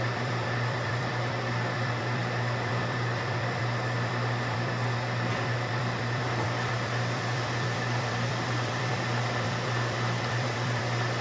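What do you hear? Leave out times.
Steady fan-like mechanical hum with a low, unchanging drone in a small room.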